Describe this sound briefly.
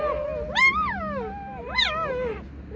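Newborn puppy crying.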